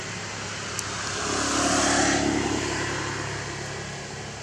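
A motor vehicle driving past on the road, its engine and tyre noise swelling to a peak about halfway through and then fading away.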